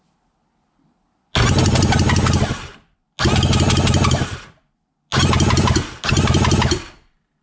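Electric starter motor cranking a Kawasaki 1100 three-cylinder two-stroke jet-ski engine on the bench, in four bursts of about a second each. Each burst cuts off sharply and the engine turns over without starting.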